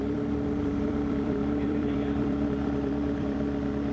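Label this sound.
car engine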